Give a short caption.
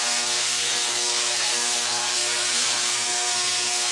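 SIDAC-driven solid-state spark gap Tesla coil, powered from a pole transformer, running continuously and throwing long streamer arcs into the air. It makes a loud, steady, hissy buzz with an even pitched hum running through it.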